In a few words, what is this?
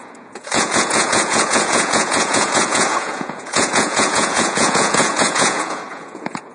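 grenade launcher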